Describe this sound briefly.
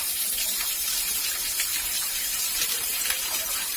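Water running from a newly plumbed pipe outlet and splashing onto bare earth.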